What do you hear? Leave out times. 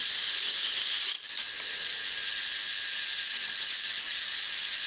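Motorised chain lift of a K'nex toy roller coaster running, a steady high whirring rattle of plastic chain links.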